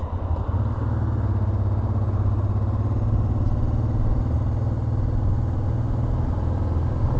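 Honda Transalp 650's V-twin engine running steadily as the motorcycle is ridden slowly through a turn.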